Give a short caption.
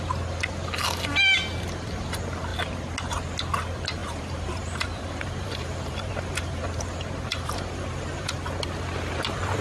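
Scattered sharp lip-smacking and chewing clicks of a person eating roasted meat off a bamboo skewer, over a steady low hum.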